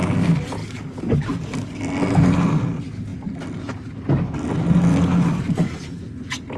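Crab pot line being hauled up by hand over the side of a small boat: a rubbing swish with each pull, coming in swells every couple of seconds, with a few knocks and one sharp click near the end.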